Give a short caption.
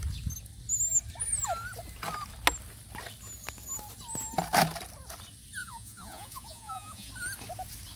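Puppies whimpering: short high-pitched whines scattered throughout.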